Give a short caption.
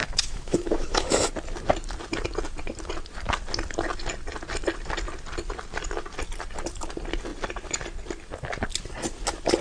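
Close-miked chewing and biting of glazed sweets in brown sugar syrup, with many short wet clicks and mouth smacks throughout.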